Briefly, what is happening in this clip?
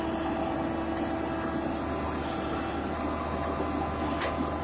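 Horizontal directional drilling rig running steadily.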